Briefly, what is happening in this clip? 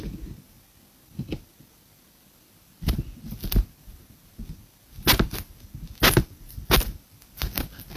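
Handling noise on a phone's microphone: irregular taps, knocks and small thumps.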